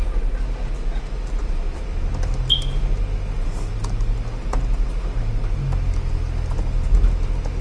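Typing on a computer keyboard: irregular, scattered keystrokes over a low steady hum.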